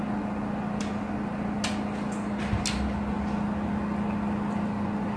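Steady low hum, with three light ticks about a second apart as a silicone pastry brush dabs olive oil onto potato slices on a foil-lined baking sheet.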